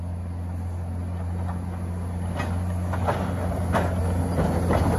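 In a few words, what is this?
motor grader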